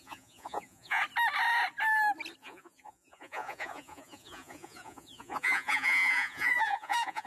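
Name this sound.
chickens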